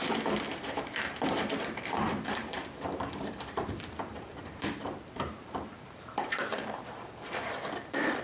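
Hands handling a plastic mailing container and its screw lid on a table: scattered clicks, light knocks and rustling, with sharper knocks about one and a half seconds in and again near the end.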